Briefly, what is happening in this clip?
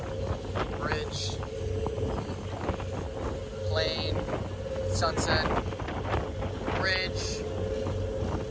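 A boat's engine runs with a steady low drone under indistinct voices.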